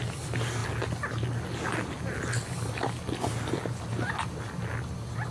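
Boxer mother licking her newborn puppy: an irregular run of short, wet licking and smacking clicks.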